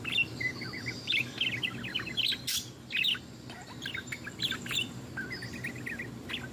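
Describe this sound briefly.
Female sky-blue budgerigar warbling: a continuous run of rapid chirps, clicks and short chattering notes.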